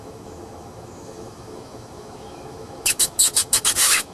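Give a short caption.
Wild birds singing and calling in woodland.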